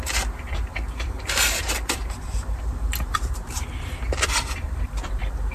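Close-up eating sounds: chewing, with small clicks and taps of a fork against a takeout container, over a steady low rumble.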